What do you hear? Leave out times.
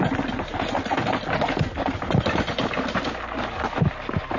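Mountain bike riding down a flight of stairs: a continuous clattering rattle from the bike, broken by hard thumps as the tyres drop down the steps.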